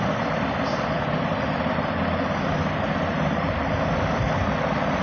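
Steady background rumble and hiss, even in level throughout.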